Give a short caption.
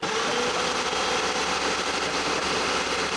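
Ninja BL660 blender's motor running with the small Nutri Ninja cup, blending fibrous plant stalks into a green liquid. It runs briefly, stops, gives two quick pulses.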